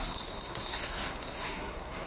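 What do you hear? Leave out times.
Ice cubes clinking and rattling against a tall glass as iced coffee is stirred with a metal straw.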